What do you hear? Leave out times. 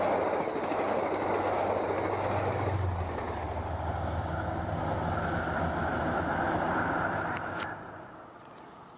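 Metro-North commuter train approaching and passing close by. The rumble grows.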